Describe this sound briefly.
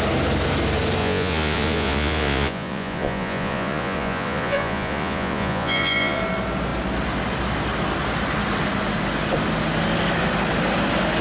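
Heavy diesel trucks running close by, the engine note rising as one accelerates.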